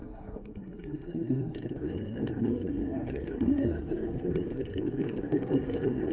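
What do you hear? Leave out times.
Scuba diver's breathing heard underwater: exhaled bubbles from the regulator gurgle and rumble in long swells.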